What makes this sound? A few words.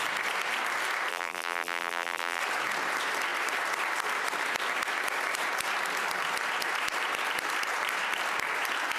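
applause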